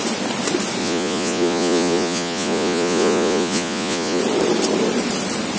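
Knitting needles clicking and ticking faintly and irregularly as stitches are worked, over a faint low hum.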